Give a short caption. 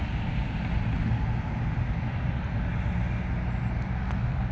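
Steady road traffic noise: cars running along a city street, with a constant low rumble.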